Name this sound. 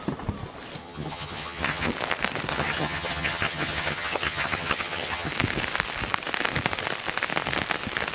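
snowfall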